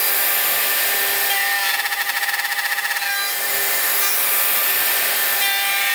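Bosch GOF 1250 CE router running under load, its bit cutting box-joint fingers in a wooden board through a jointing-jig template, the motor note wavering as the cut bites. A Festool dust extractor runs with it, drawing off the chips.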